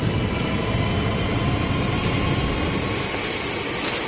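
Low, steady rumble of a passing vehicle, swelling slightly in the middle and easing toward the end.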